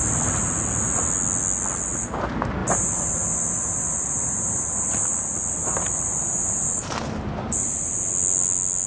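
A single cicada buzzing: a continuous, high-pitched, even drone that breaks off twice for about half a second and starts again.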